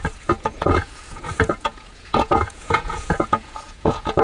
walk through the village with binaural microphones, from time to time manipulating objects. recorded together with Ginte Zulyte. Elke wearing in ear microphones, Ginte listening through headphones.
Portugal